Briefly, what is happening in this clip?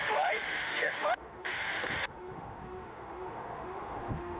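Unlimited hydroplane's Lycoming T55 gas-turbine engine running at speed, a steady howl whose pitch drifts a little as the boat passes.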